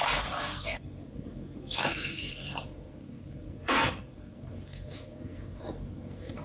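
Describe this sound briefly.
Water poured from a drinking glass into a small saucepan of uncooked rice, in two pours.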